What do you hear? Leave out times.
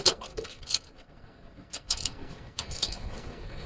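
Irregular knocks and clatter of a grandfather clock being handled and laid down in a pickup truck bed.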